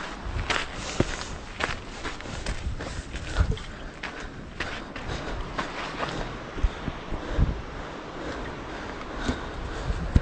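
Footsteps on a gravelly dirt and rock trail, coming unevenly while walking uphill, picked up close by a chest-mounted camera.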